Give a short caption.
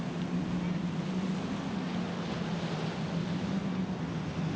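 Waves and wind noise with a steady low drone of motorboat engines under it.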